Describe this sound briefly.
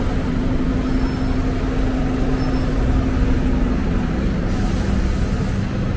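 City road traffic with heavy vehicle engines running close by: a steady low rumble and engine hum.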